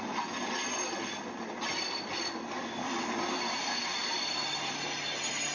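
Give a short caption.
High Speed Train (InterCity 125) passing through the station, its coach wheels clicking rapidly over the rail joints. In the later part the clicking gives way to a steadier sound with a high-pitched wheel squeal.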